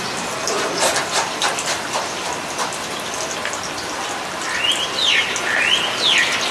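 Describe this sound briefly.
Scattered drips and ticks of water on wet ground.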